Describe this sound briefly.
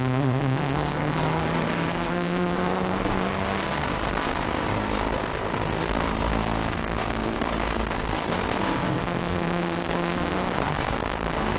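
Ford Falcon XD Group C touring car's 351 Cleveland V8 running hard at racing speed. The engine pitch dips and climbs again several times through gear changes and corners. Heavy wind rush on the bumper-mounted microphone overloads the recording throughout.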